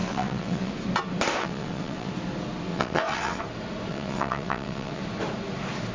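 Metal clanks and scrapes as a metal pizza pan is handled on the deck of a stainless-steel pizza oven and the oven door is shut: a few sharp knocks, several in quick pairs, over a steady low hum.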